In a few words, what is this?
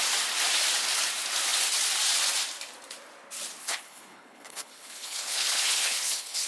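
bonfire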